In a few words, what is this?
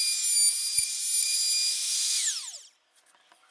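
router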